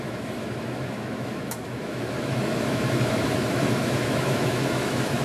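Range hood exhaust fan running steadily. A sharp click about a second in, then the fan runs louder as it comes up to speed 2.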